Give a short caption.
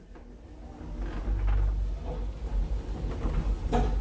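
Traction elevator car setting off and travelling.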